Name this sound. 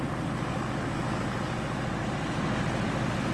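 aircraft engine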